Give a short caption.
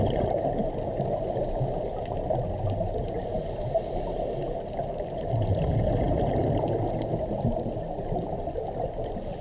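Muffled underwater sound heard through a camera's waterproof housing: a steady low rush with gurgling swells from a scuba diver's regulator exhaust bubbles.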